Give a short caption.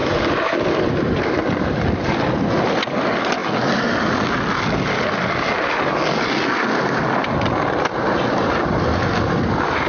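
Skateboard wheels rolling over rough asphalt in a steady rumble, with several sharp clacks of the board hitting the ground as flatground tricks are tried.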